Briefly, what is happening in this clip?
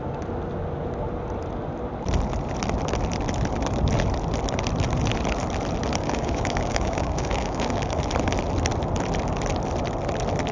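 Downtown street ambience with a low traffic hum.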